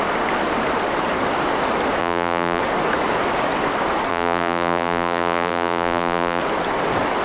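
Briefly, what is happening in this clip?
Shallow river running over rocks in a steady, even babble of rippling water.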